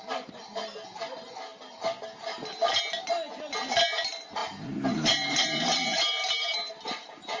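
Cowbells clanging in a steady rhythm, about two to three strikes a second, with several bells ringing together and louder in the middle.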